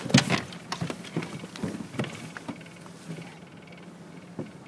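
A search and rescue dog sniffing hard in quick, short snuffs with its nose down at the water, working for scent. The sniffing is busiest in the first half and thins out after that, with one more snuff near the end.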